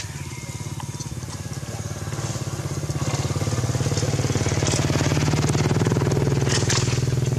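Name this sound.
engine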